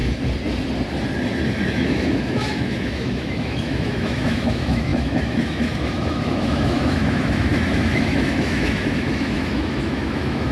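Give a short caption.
Freight train of tank cars and covered hoppers rolling past close by: steel wheels clattering over the rail joints over a steady, heavy rumble.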